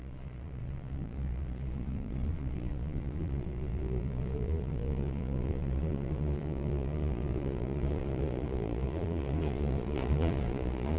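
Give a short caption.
Inside an R68 subway car as the train accelerates.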